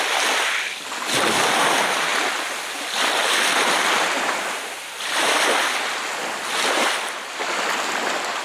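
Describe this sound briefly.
Gentle sea waves breaking and washing on a beach.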